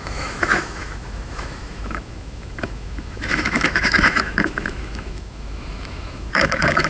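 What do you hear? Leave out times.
Handling noise on a small onboard camera as it is picked up out of the grass and moved about: grass rustling and scraping against the housing, with sharp knocks and clatters at irregular moments.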